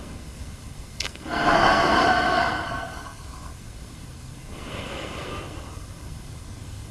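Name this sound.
breathing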